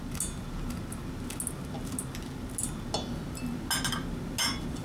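Kitchen scissors snipping a red chili pepper over a stainless steel mixing bowl: a scattered series of short, sharp snips and clinks, the two loudest near the end.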